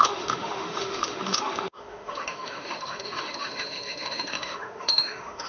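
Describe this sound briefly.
A metal spoon clinking against a ceramic mug while stirring coffee.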